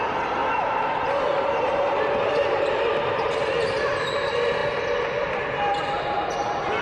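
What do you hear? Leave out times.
Live basketball game sound in a large hall.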